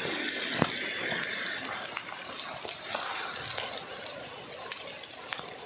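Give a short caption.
Rain falling steadily, an even hiss with scattered sharp ticks of drops.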